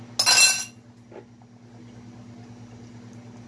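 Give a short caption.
Pot of pork soup simmering, with faint scattered bubbling pops over a steady low hum.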